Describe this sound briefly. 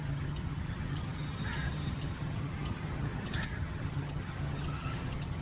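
Palm squirrels chipping.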